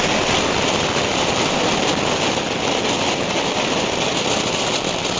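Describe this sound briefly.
Four small category F1 firework ground fountains ('volcanoes') lit together.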